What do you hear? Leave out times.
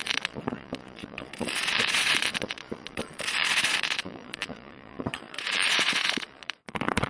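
Fireworks going off over the city.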